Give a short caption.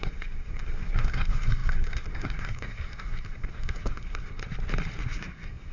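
Mountain bike rolling down a dirt and gravel singletrack: tyre noise on the ground with many short clicks and rattles from the bike, over a low rumble of wind on the microphone.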